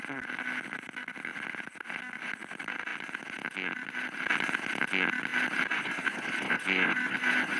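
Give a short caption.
Handheld spirit box sweeping through radio frequencies, its small speaker giving a continuous choppy static hiss with brief louder fragments.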